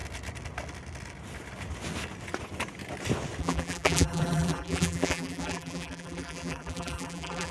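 Phone microphone muffled inside a pocket: fabric rubbing with scattered knocks and clicks, and one heavy muffled thump about halfway through.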